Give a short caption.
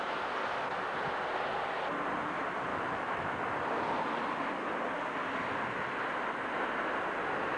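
Road traffic passing on a wet road: a continuous hiss of tyres and engines.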